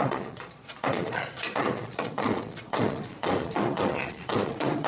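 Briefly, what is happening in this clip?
A partly cut piece of car body steel being yanked and wrenched back and forth by hand.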